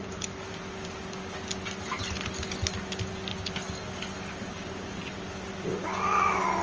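Domestic cat meowing once near the end: a drawn-out call of about a second that rises and then falls. Before it, a few soft taps and clicks over a low steady hum.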